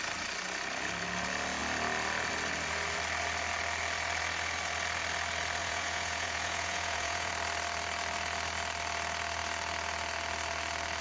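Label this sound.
steam engine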